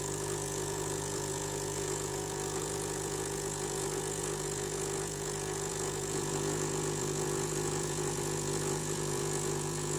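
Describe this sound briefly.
A Nescafé Dolce Gusto Mini Me capsule machine's pump runs steadily with a low hum, forcing hot water through a milk capsule to dispense frothed milk into a glass.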